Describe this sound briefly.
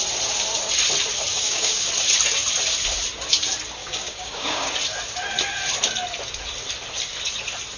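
Chickens clucking and calling on and off over a steady hiss of water running from a garden hose.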